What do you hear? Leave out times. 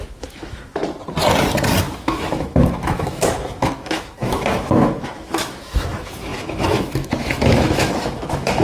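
Unboxing sounds: a cardboard box being opened and handled, plastic packaging rustling and crinkling, and knocks as the wrapped blender and a plastic insert are set down on a table.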